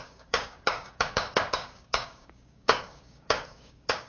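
Hand-writing strokes on a writing surface: an irregular run of about a dozen short, sharp taps and scratches, roughly three a second.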